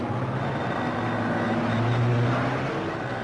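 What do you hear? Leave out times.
Car-chase soundtrack of car engines revving hard.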